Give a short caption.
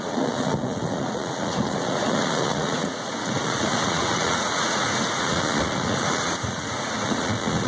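Heavy rain of a severe thunderstorm falling steadily, with rumbles of thunder swelling and fading.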